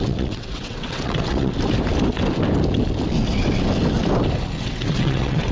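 Wind buffeting the microphone over a running enduro motorcycle engine.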